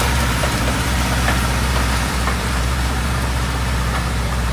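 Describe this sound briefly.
Tractor engine running steadily under load as it pulls a disc harrow through dry, cloddy soil.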